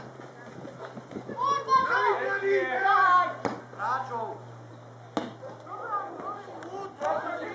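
Young footballers' voices shouting and calling out, with two sharp thuds of the football being kicked, one just before halfway and another a couple of seconds later.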